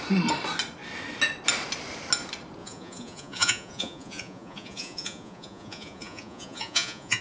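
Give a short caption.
Knives and forks clinking and scraping on china dinner plates as several people eat, a scattered run of light, irregular clinks.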